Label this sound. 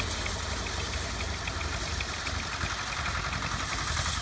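tractor engine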